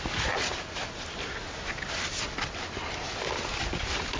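Fabric seat of a folding camping chair rustling as it is stretched over the pole frame's legs, with one sharp click near the end.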